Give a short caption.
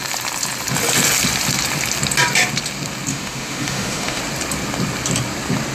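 Potato chunks hitting hot oil in a stainless steel wok.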